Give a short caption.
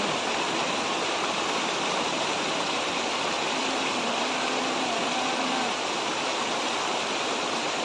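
Small stream rushing through a cascade of white water: a steady, even rush that does not change.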